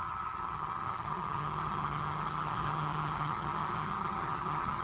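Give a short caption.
A camera drone's electric motors and propellers running in flight, a steady whine heard close up from the drone itself, its lower pitch wavering as it manoeuvres.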